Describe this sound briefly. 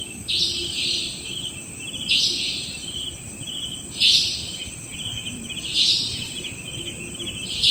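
Savanna nightjar calling.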